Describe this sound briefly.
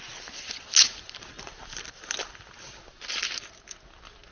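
Footsteps crunching on a dirt road.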